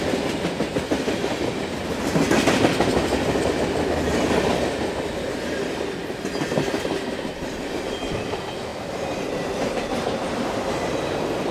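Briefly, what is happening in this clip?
Freight train cars rolling past at trackside, the wheels clattering over the rail joints.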